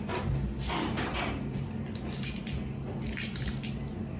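Soft squishing handling noises of slime being worked by hand: a few in the first second and a half and one more about three seconds in, over a low steady hum.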